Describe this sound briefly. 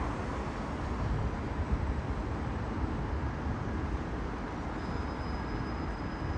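City-centre road traffic: a steady hum of vehicles driving past.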